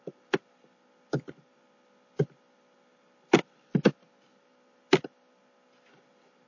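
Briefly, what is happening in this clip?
Computer mouse clicks and keyboard key presses.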